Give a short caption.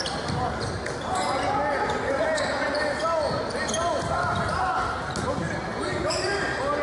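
Basketball game in a gymnasium: a basketball bouncing on the hardwood floor amid crowd voices, the sound echoing in the large hall.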